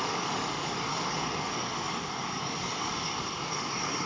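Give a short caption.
Blue Angels F/A-18 Hornets' General Electric F404 turbofan jet engines running on the ramp after engine start.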